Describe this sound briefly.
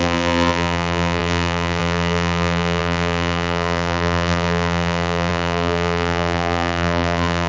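Kubota DC-70 combine harvester's diesel engine running steadily while the machine is driven on its rubber tracks.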